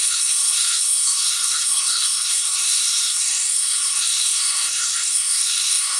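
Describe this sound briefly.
Proxxon DH 40 benchtop thicknesser running, its cutter planing a board of wood fed through it, with a steady high whine over the cutting noise.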